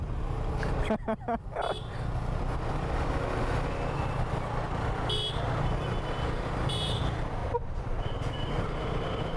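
Wind buffeting the microphone of a motorcycle riding through town at about 40–45 km/h, a steady low rumble over the engine and traffic. Two brief high horn toots sound about five and six and a half seconds in.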